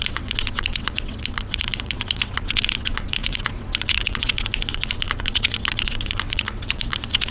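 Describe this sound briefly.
Fast typing on a Keychron Q3 gasket-mount keyboard with lubed Cherry MX Black Hyperglide linear switches, an aluminium plate and no foam, fitted with ABS white-on-black Yongqiu keycaps.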